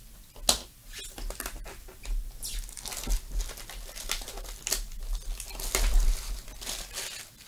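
Plastic shrink wrap being torn and crinkled off a cardboard trading-card box, in irregular crackles, loudest about five and a half seconds in.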